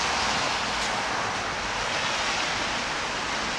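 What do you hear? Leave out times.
Road traffic on a wet, snowy city street: a car passes.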